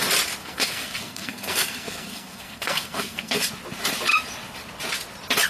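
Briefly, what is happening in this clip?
Hands working coconut coir and damp coffee grounds together in a plastic bucket: irregular scrapes, rustles and light knocks against the bucket, with a few short high squeaks.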